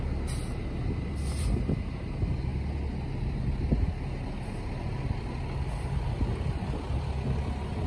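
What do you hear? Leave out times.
2007 Freightliner M2 Business Class dump truck's diesel engine idling steadily just after a start.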